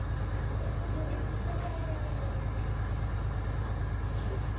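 A heavy engine running steadily, a loud low rumble with an even, fast throb.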